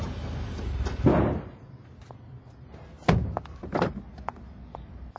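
Car door slamming shut: a heavy thud about a second in, then two sharp knocks, followed by a string of light taps. A steady low rumble stops about one and a half seconds in.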